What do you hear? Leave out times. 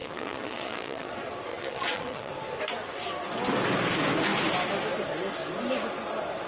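Busy bazaar ambience: indistinct chatter of many shoppers and shopkeepers with scattered clicks and knocks.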